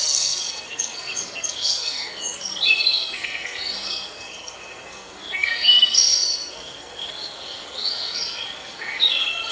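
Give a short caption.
Birds singing.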